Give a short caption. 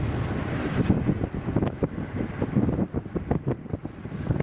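Wind buffeting the microphone on an open boat at sea, over the drone of the boat's engine and churning water.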